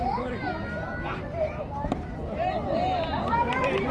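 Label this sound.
crowd voices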